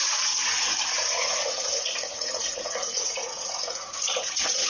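Mutton cooking broth poured from a bowl into an aluminium pressure cooker pot: a steady splashing stream of liquid. Near the end come two louder splashes as the pieces of boiled mutton are tipped in.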